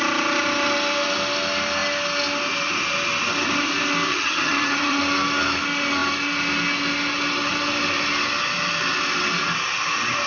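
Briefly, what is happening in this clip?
CNC router spindle whining at high speed while its tapered carving bit mills a relief into a wood board, with a steady cutting hiss.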